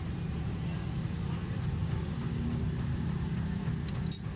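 A motor vehicle engine idling steadily, a low even rumble, with one sharp click near the end.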